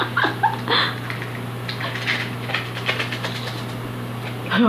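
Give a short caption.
Scattered taps and knocks of an opened metal Spam can being shaken and tapped upside down to slide the meat loaf out onto a plate.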